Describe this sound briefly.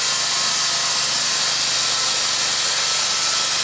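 Timberking B-20 portable bandsaw mill running steadily, its engine and band blade sawing through a walnut log.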